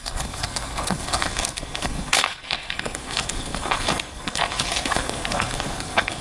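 Hoofbeats of two ridden horses moving over dirt ground, irregular knocks and clicks. One sharp snap stands out about two seconds in.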